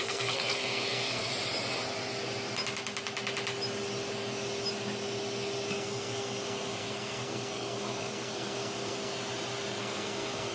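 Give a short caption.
Er:YAG ablative resurfacing laser system running with a steady whirring and a constant tone.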